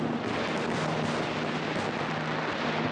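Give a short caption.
Large fireworks display: a continuous barrage of bangs and crackles from many shells bursting at once.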